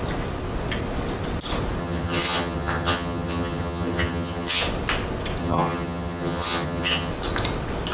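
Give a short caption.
Seafood shell cracking and being peeled apart by hand close to the microphone: scattered sharp snaps and crackles, a dozen or so spread unevenly.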